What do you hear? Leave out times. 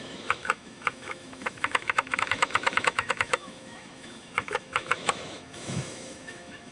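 Keystrokes on a Glorious GMMK mechanical keyboard with Gateron Brown switches.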